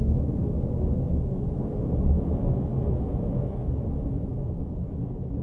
Puerto Percy, Primavera, Magallanes y la Antártica Chilena, Chile - storm log - puerto percy pier pipe drone
Puerto Percy, abandoned pier, rusty handrail inside pipe, wind SW 20km/h, ZOOM F!, XYH-6 cap
Campamento Puerto Percy, build by the oil company ENAP in 1950, abandoned in 2011. (Within the last two years the history substance was shrinking. Wild building material extraction destroyed the place dramatically.)
Región de Magallanes y de la Antártica Chilena, Chile